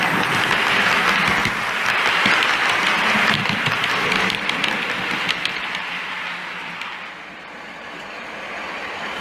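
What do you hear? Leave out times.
OO gauge model train running: the wheels rumble and click over the track as coaches pass close.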